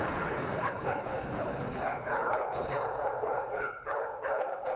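Several kennel dogs barking at once, their barks overlapping into an unbroken din.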